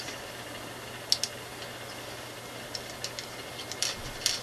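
Scattered light clicks of plastic LEGO bricks being picked up and pressed together by hand, a few at a time with pauses between, over a faint steady hum.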